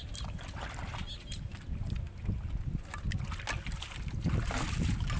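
Wind rumbling on the microphone over water lapping at the side of a boat, with a few light clicks of a spoon against a metal bowl.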